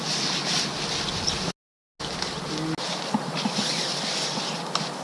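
Leaves, branches and kite fabric rustling and crackling as a kite is tugged free of an overhanging tree, over a steady high hiss. The sound cuts out completely for a moment about one and a half seconds in.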